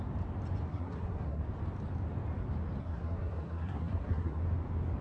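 Outdoor riverside city ambience: a steady low rumble under a constant wash of noise, with no distinct events standing out.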